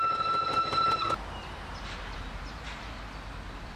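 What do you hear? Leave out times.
Steam locomotive 97 501's whistle.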